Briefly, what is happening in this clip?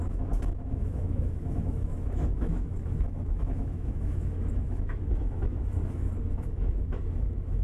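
Diesel train running along the track: a steady low rumble of engine and wheels, with scattered clicks of the wheels over rail joints, heard from inside the car.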